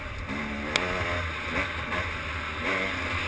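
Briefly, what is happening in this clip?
A motorboat running steadily on the water under a continuous rush of wind and water.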